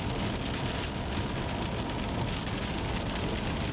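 Heavy rain hitting a vehicle, heard from inside as a dense run of small ticks over the vehicle's steady low road rumble.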